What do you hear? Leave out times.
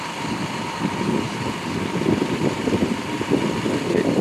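Tractor engine running steadily.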